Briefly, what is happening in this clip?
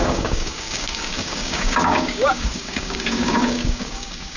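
Dirt and gravel tipped from a metal wheelbarrow, pouring and sliding down a stony slope.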